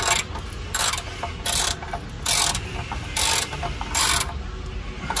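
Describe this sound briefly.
Ratchet socket wrench tightening an oil sump drain plug.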